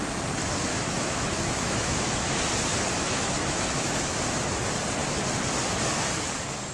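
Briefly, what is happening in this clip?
Floodwater of the swollen Boquet River rushing under the bridge: a loud, steady rush of water.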